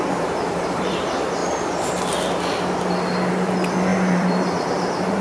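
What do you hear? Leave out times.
Woodland ambience.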